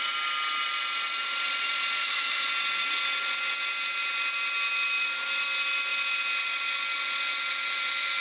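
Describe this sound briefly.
Bandsaw cutting through 2x4 rectangular steel tubing: a steady high-pitched whine with the blade rasping through the metal.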